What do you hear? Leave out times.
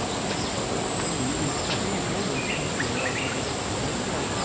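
Steady high-pitched insect drone over a low background hiss, with a couple of faint short chirps.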